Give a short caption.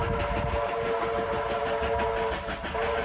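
NSWGR C38 class steam locomotive 3801 approaching with its train.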